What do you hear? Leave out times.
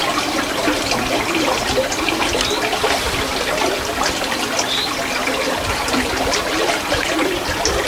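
Water trickling steadily through the stone channel of a small country lavoir (old village wash-house).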